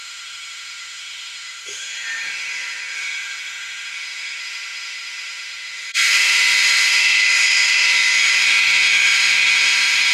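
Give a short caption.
Remington electric brow trimmer running with a steady buzz as it trims an eyebrow.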